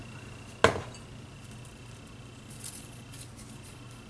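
A ceramic mug set down with a single sharp knock about a second in, then faint rustling as a folded paper slip is opened out, in a quiet small room.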